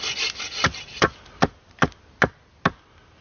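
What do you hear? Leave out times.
A blade working a point onto a green wooden stake against a log.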